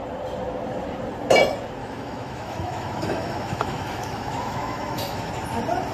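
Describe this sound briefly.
Metal clanks from a cast-iron pump casting being handled and clamped into a machine fixture.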